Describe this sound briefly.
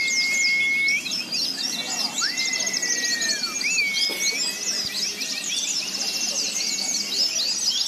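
Many white-eyes (pleci) singing at once, a dense, fast chorus of high twittering chirps.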